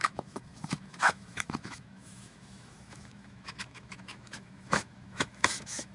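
Cardboard amplifier box being handled and opened: scattered scrapes, taps and rustles as a smaller inner box is taken out, the sharpest about a second in and again near the end.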